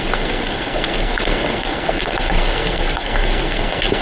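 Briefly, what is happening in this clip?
Underwater sound picked up by a submerged camera: many scattered sharp clicks and crackles over a low hum.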